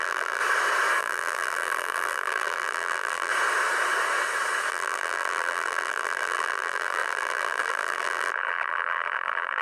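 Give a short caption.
Steady static hiss from a 2-metre (145 MHz) amateur-band receiver, tuned between transmissions with no voice on the channel.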